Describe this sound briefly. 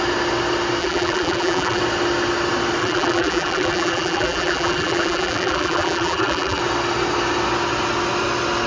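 Bee vacuum running steadily as its hose sucks honeybees off the comb: a constant airflow hiss with a steady hum.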